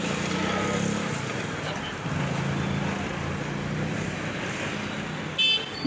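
Steady engine-and-traffic-like rumble with a low hum. About five and a half seconds in comes a short, loud, high-pitched sound.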